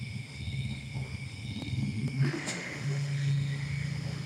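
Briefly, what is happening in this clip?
Night insects, crickets among them, trilling steadily at a high pitch.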